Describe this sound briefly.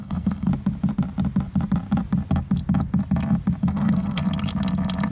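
Freshly pressed apple juice trickling from a fruit press's spout into a vessel below.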